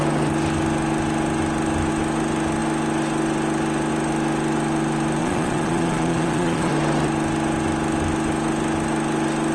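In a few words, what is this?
hum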